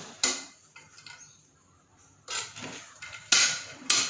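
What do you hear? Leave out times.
A metal spoon clinking and scraping against the inside of an aluminium pressure cooker pan as food is stirred, in quick irregular strokes.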